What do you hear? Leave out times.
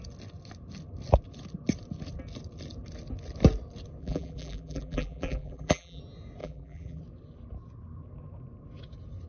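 Metal fork mashing and stirring canned chicken mixed with Miracle Whip in a metal bowl: repeated clicks and scrapes of the fork against the bowl, with wet squishing.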